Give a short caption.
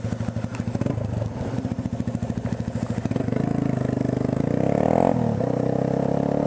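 Motorcycle engine idling at a stop.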